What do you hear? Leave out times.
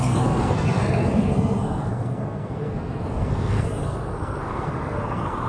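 Highway traffic passing: a steady rush of road noise, with several vehicles sweeping past one after another.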